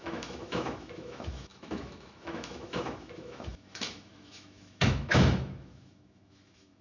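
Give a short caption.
Metal-framed glass kitchen cupboard doors being opened and shut: a run of knocks and rattles.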